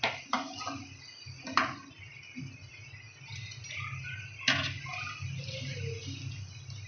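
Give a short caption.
Vegetable chops frying in hot oil in a kadhai with a faint sizzle, and several sharp clinks of a steel spatula and wire skimmer against the pan as the chops are lifted out.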